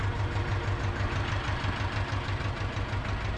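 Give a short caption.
Ursus C-330 tractor's two-cylinder diesel engine running at a steady speed with an even, fast throb.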